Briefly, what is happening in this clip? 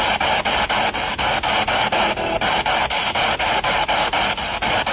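Spirit box, a radio rapidly sweeping through stations, running.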